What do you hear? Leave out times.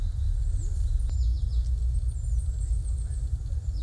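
Forest ambience: small birds chirping in many short, high calls, over a steady low rumble.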